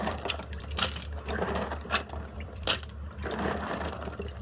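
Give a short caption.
Tap water pouring into a plastic basin of hairy ark clams (sò lông) as a hand stirs them, washing the shells before boiling.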